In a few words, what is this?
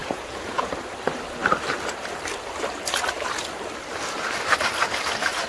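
gold pan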